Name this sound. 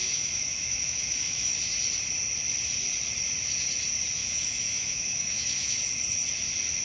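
insects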